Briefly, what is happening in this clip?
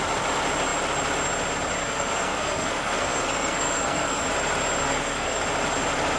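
Diesel-electric freight locomotives working steadily to shove a cut of tank cars slowly backward, heard as a loud, even engine drone with a faint steady high whine above it.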